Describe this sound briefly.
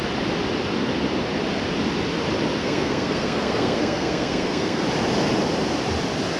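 Surf breaking and washing up a sandy beach, mixed with wind buffeting the microphone, a steady rumbling rush.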